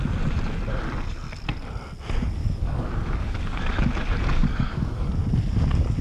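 Wind buffeting the microphone of a riding mountain biker's camera, over the rough rumble of knobby tyres rolling fast on a dirt trail. The rumble drops briefly about two seconds in and then comes back.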